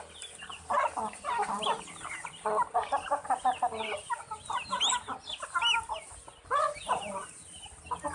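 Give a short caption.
A flock of chickens clucking while they feed.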